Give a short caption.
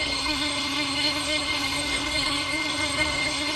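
Saturn 12-volt electric inflatable-boat air pump running steadily in deflation mode, sucking the air out of the boat's tubes, with an even motor hum.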